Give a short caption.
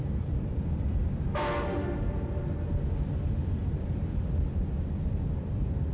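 Train horn blasting up close, several tones sounding together.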